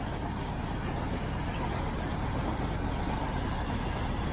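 Freight train of covered boxcar wagons rolling past close by: a steady rumbling noise that grows a little louder.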